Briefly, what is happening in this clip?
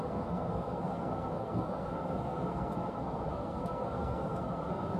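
Steam-hauled railway passenger coach running at speed, heard from inside: a steady rumble of the coach on the rails with a constant hum.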